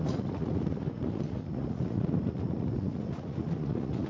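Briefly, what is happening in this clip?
Rifle shots from an AR-15 firing .223 rounds.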